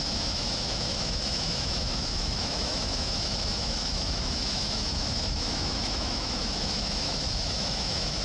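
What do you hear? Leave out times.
Steady rushing roar of a waterfall crashing into its plunge pool, with low wind rumble on the microphone.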